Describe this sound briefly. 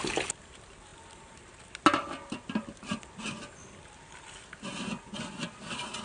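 Sauce poured from a bottle onto a turtle on a plate in a steel wok, a short liquid trickle and splash that cuts off abruptly.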